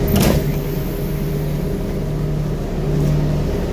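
ÖBB class 5047 diesel railcar's engine running with a steady low hum. One sharp knock sounds about half a second in.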